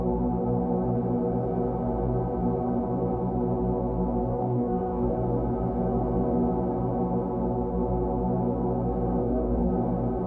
Soundscapes > Other
Dark Tense Ambient Soundscape
A dark and tense ambient soundscape featuring eerie textures and mystical tones. Perfect for thrillers, fantasy scenes, and mysterious cinematic moments.
ambient, atmosphere, background, cinematic, dark, dramatic, eerie, fantasy, film, game, haunting, horror, moody, mysterious, mystical, soundscape, supernatural, suspense, tense, thriller